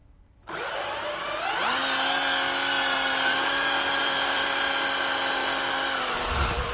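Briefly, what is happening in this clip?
Brushless electric motor of an RC buggy whining as it accelerates.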